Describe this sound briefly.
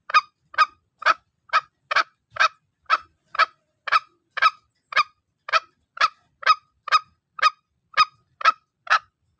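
Green junglefowl calls played as a hunting lure.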